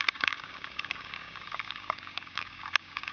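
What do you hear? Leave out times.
Dirt bike ridden over a rough, muddy trail: a constant fast clatter of knocks and rattles as the bike jolts over the bumps.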